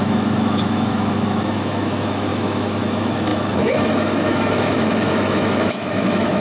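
Metal lathe: a steady hum, then about halfway the motor starts with a short rising whine. Near the end a parting tool begins cutting into the spinning brass bar with a steady high scraping noise.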